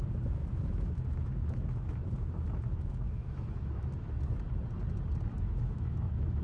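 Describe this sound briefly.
Car driving, heard from inside the cabin: a steady low rumble of engine and road noise.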